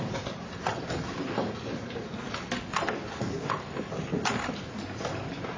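Chess pieces set down hard on the board and chess clock buttons tapped during a blitz game: sharp clicks about once a second at an uneven pace, over the murmur of a crowded playing hall.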